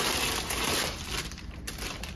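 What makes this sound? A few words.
plastic bag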